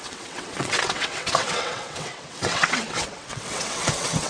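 Boots scuffing and stepping on loose limestone rubble, with the rustle of caving overalls as someone climbs. There are irregular crunches and knocks, and a short hiss of fabric rubbing near the end.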